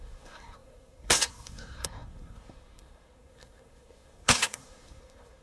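Two shotgun shots about three seconds apart, each trailing off in a short echo, with a flock of wild geese honking overhead.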